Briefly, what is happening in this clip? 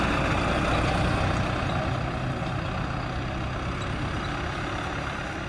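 Road vehicle noise.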